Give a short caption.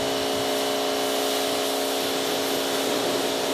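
Pressure washer pump motor running steadily under load, with the hiss of the water jet spraying onto a car's paintwork.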